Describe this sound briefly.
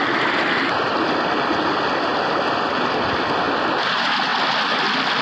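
Mountain creek swollen with snowmelt rushing and splashing over boulders and small cascades, a steady rush of water.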